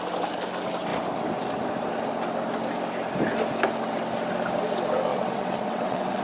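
Steady drone of a sportfishing boat's engine: a low hum with a higher steady tone over it, and a sharp click about four seconds in.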